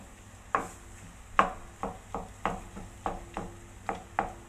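Wooden spoon stirring minced pork in a stainless steel pot, scraping and knocking against the pot's side and bottom in quick repeated strokes, about three a second.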